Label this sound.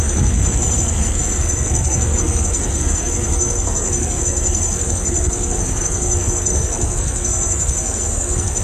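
insects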